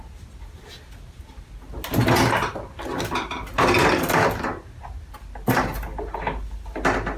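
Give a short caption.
Intermittent knocks, clicks and rattles of hard plastic and metal as the plastic pegs holding a washing machine's shock absorbers are worked loose from the tub mounts.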